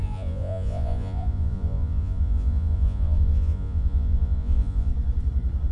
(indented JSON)
{
  "title": "regionalzug, nächster halt schwerte a.d. ruhr",
  "description": "schienengesänge, fahrzeuggeräusche, zugansage\nsoundmap nrw:\nsocial ambiences/ listen to the people - in & outdoor nearfield recordings",
  "latitude": "51.44",
  "longitude": "7.56",
  "altitude": "124",
  "timezone": "GMT+1"
}